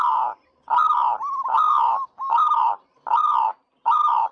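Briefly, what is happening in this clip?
Zebra dove (perkutut) singing.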